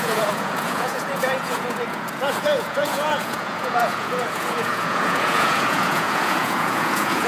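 Steady road traffic noise that swells toward the end, with a string of short, soft pitched sounds in the first half.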